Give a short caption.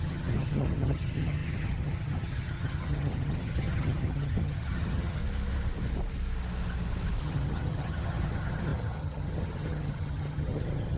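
Off-road 4x4's engine running under way, heard close from a hood-mounted camera.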